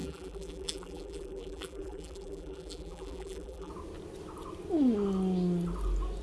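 A woman's drawn-out vocal sound that falls sharply in pitch, about four and a half seconds in and lasting about a second, over a steady low hum.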